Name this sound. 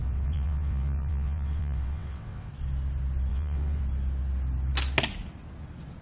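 bow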